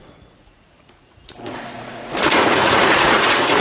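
Vitamix blender starting up about one and a half seconds in, its motor rising in speed, then at about two and a half seconds running loud as it blends ice into a thick oat milk shake.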